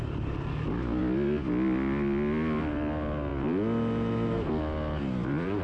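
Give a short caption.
Motocross bike engine at race pace, revving up and dropping back again and again.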